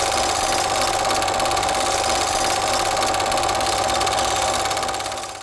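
A steady buzz with one held mid-pitched tone over a hiss, starting suddenly just after the last words and fading out near the end.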